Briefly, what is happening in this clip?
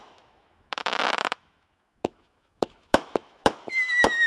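The 'Say What???' consumer fireworks cake firing a sequence of shots.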